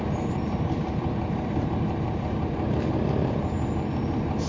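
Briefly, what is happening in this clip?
Heard from inside a 2011 NABI 40-SFW transit bus: its Cummins ISL9 diesel engine running with a steady drone as the bus drives, driving through a ZF Ecolife six-speed automatic transmission.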